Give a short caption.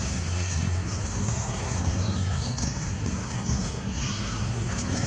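Outdoor ambience: a steady low hum under many short, high-pitched chirps and squeaks, some falling in pitch, with a few faint clicks.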